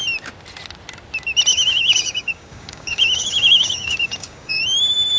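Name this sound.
animal call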